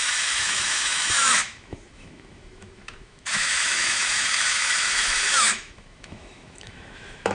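Small cordless power screwdriver running in two steady bursts of about two seconds each, its motor whine falling away as each stops. A few light clicks follow near the end.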